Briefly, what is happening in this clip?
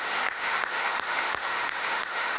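Audience applauding.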